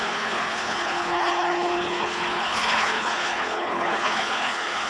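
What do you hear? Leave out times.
Car engine held at high revs through a tyre-smoking burnout, with the rear tyres squealing as they spin.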